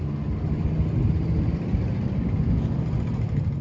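A steady low mechanical rumble, engine-like, holding level throughout.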